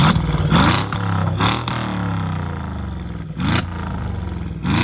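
Mercedes S500 coupé's twin-turbo V8, converted to S65 AMG looks, idling through its modified exhaust and revved in about five short throttle blips. Each blip rises quickly and drops back to idle.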